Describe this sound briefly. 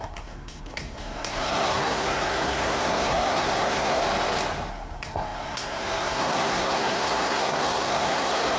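Rustling and small clicks as wet hair is rubbed with a towel.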